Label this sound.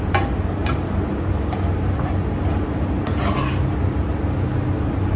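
spatula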